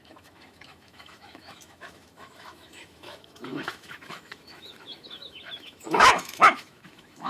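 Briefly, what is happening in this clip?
Two puppies at play.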